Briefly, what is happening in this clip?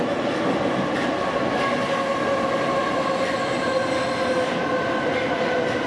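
An MF67 Paris metro train running through a tunnel, heard from inside the car: a steady rolling roar with motor whine.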